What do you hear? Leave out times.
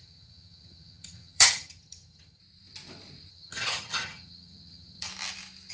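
A hand cutting tool working through copper-jacketed coax cable: short scraping and creaking strokes.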